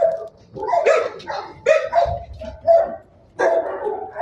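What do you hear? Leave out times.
Shelter dogs barking over and over, the barks overlapping with almost no pause.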